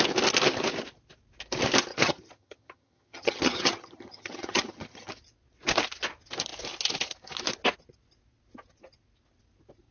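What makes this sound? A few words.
plastic packaging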